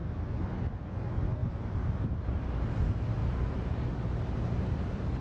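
Wind blowing across the camera's microphone, a steady loud noise heaviest in the low end.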